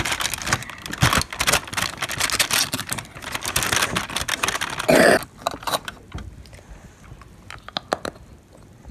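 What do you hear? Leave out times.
Cardboard advent calendar being handled and its door torn open.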